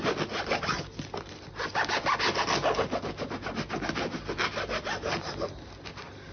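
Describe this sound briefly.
A knife sawing through crusty loaves of bread on a plastic cutting board, in bouts of quick back-and-forth strokes with short pauses between loaves.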